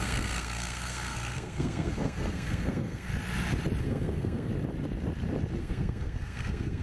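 John Deere 2850 tractor's diesel engine running steadily under load as the tractor drives close past, pulling an offset disc harrow through the soil.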